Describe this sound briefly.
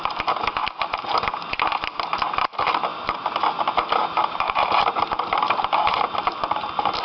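Rapid, irregular clicking and rattling of a computer mouse being handled on a desk, over a steady hiss.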